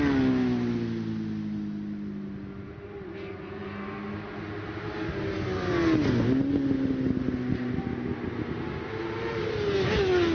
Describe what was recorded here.
british superbikes 2002 ... superstock second qualifying ... one point stereo mic to minidisk ...